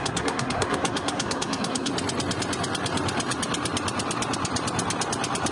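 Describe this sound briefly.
Boat engine running steadily under way, a fast, even knocking chug.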